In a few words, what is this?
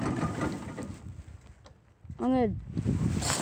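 go-kart engine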